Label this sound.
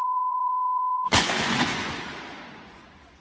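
shotgun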